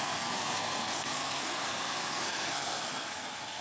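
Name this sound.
jeep engine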